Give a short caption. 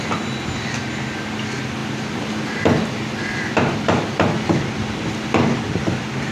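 Butcher's cleaver chopping mutton on a solid wooden chopping block: about a dozen sharp, irregular knocks, over a steady low hum.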